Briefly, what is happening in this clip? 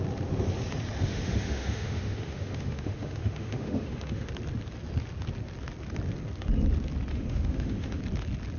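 Steady rain with many single drops ticking close to the microphone, under a low rumble of thunder that swells and fades a few times.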